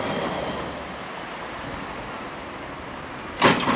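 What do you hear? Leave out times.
Diesel locomotive hauling a passenger train passes close by.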